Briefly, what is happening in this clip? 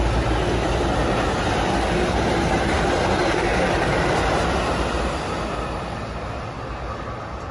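Two Metra diesel locomotives hauling an express commuter train through a station without stopping. The engines' rumble builds.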